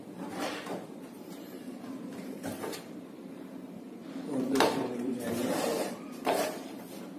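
A small cardboard retail box and its plastic insert tray being handled and pulled apart: irregular scraping and rustling with a few light knocks, the sharpest about five seconds in.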